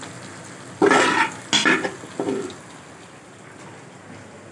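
Metal spoon knocking and scraping against an aluminium pressure-cooker pot as cooked chana dal is tipped out into a wok, with two sharp clatters about a second in and just under two seconds in, a lighter one shortly after, then quieter.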